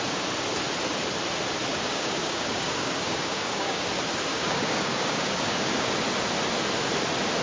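Waterfall and the white-water rapids below it: a loud, steady rush of water.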